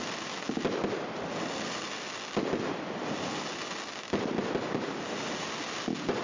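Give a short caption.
Aerial fireworks firing shot after shot.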